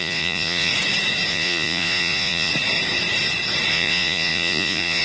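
Steady, continuous insect chorus: a dense, high-pitched drone of the bush, unchanging throughout.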